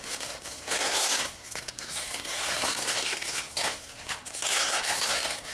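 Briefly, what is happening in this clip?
Brown paper mailing envelope crinkling and rustling as it is handled, slit open with a knife and torn, in an irregular run of crackles and rips.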